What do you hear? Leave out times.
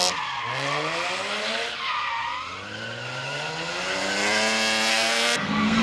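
Lada and BMW E30 rally cars driven hard one after another: each engine revs up and drops back repeatedly through gear changes and lift-offs, with tyre squeal as the cars slide through corners. The sound changes abruptly several times as one car gives way to the next.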